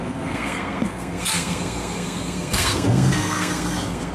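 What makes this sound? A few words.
train car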